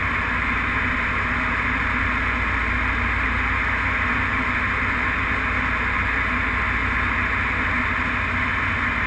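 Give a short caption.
Single-engine light aircraft's piston engine and propeller droning steadily in cruise, heard inside the cockpit.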